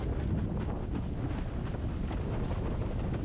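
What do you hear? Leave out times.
Loud, steady wind buffeting on a GoPro Hero 10's microphone, mixed with water rushing and spraying under a Starboard iSonic 77 slalom windsurf board planing at speed.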